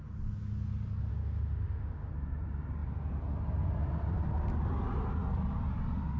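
Low, steady motor-vehicle rumble, with a passing vehicle swelling louder about three and a half to five and a half seconds in and easing off slightly lower in pitch. A single small click about four and a half seconds in.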